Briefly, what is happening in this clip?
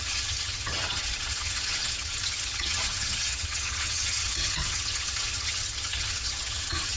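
Corn-flake-coated sausages and potato finger noodles sizzling in hot fat in a frying pan. A metal spoon stirs and turns them, clicking and scraping against the pan now and then.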